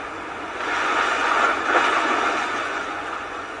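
Soft surf washing on a sandy beach: a rushing noise that swells in about a second in and slowly fades.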